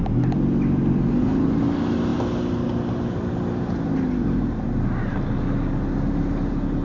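Car engine running steadily while driving, with a low hum that shifts slightly in pitch, over road and wind noise.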